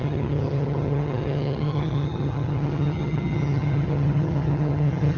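A steady low rumble, with faint squeaks of a marker writing on a whiteboard in the middle.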